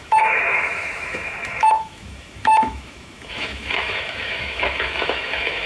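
Yaesu FT-817ND handheld transceiver giving three short key beeps as its buttons are pressed, with receiver hiss and crackle from its small speaker. The hiss opens briefly after the first beep and settles into a steady hiss from about halfway through, as the radio is tuned toward the airband.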